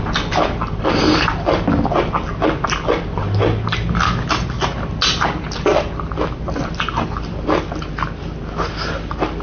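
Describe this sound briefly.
A person chewing and biting into crunchy food, papaya salad with mixed seafood, with irregular wet crunches and clicks throughout and a few louder crunches scattered through.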